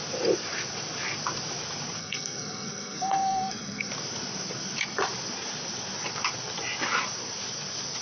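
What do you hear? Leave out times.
Steady high-pitched drone of forest insects.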